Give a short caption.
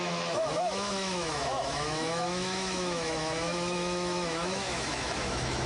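Chainsaw cutting tree limbs.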